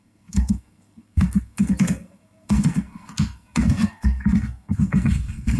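Typing on a computer keyboard: bursts of quick keystrokes separated by short pauses.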